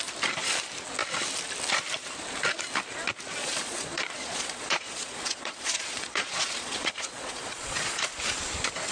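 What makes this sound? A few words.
knocking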